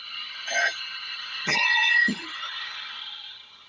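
Sound chip in a plush Fluffy three-headed dog toy playing its recorded growl when the button on its back is pressed: a faint sound a little before a second in, then a louder, sharper sound about two seconds in that fades out.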